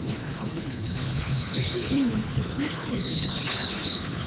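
High, drawn-out whistling calls, several in a row, each arching up and down in pitch, over faint voices in the background.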